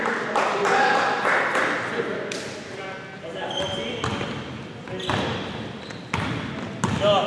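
Indoor basketball play on a hardwood gym floor: sneakers squeaking in short high chirps, a basketball bouncing, and players calling out, ringing in the large hall.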